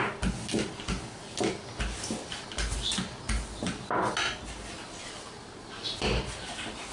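Small wooden-handled dough roller worked over risen bread dough on a silicone mat to press the air out, with scattered light knocks and clacks as it moves and is put down. The loudest clacks come about three and a half and five and a half seconds in.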